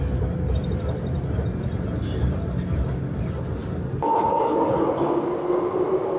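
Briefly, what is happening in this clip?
Steady low rumble and hum inside a Renfe class 464 electric commuter train as it runs.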